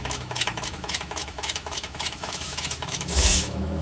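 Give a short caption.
Stainless steel cake turntable spinning, giving a fast run of light, even clicks that spread slightly apart as it slows.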